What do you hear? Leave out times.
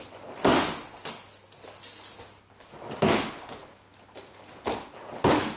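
Kicks landing on a hand-held foam kick shield.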